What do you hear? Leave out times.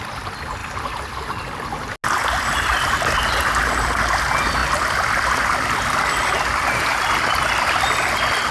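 Shallow forest stream running steadily, a continuous rushing and trickling of water.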